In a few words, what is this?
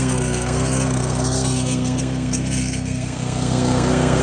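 lawn mower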